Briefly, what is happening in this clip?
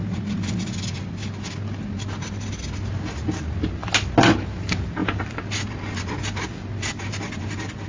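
Felt-tip markers scratching across a small paper label as a name is lettered and coloured in, with scattered light taps and two louder knocks as markers are changed and put down on the table.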